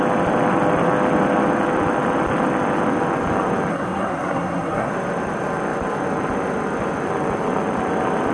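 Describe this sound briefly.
Vittorazi Moster two-stroke paramotor engine and propeller droning steadily in flight.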